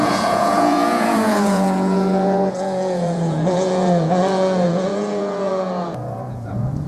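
Rally cars driven hard on a closed stage, their engines revving up and dropping back through gear changes. The sound cuts abruptly from one car to another a few times. Near the end a Mk2 Ford Escort rally car approaches, its engine revving up.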